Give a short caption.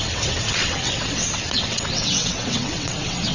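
Small birds chirping in short high calls, with a few sharp clicks.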